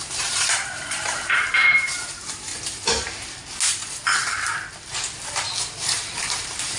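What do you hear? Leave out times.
Bubble wrap and plastic packaging crinkling and rustling as it is pulled apart by hand.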